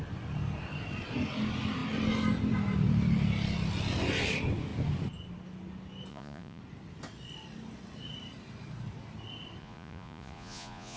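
Street traffic with a small engine passing close, loudest about two and a half to four and a half seconds in, then dropping to a quieter steady traffic hum with a few short high chirps.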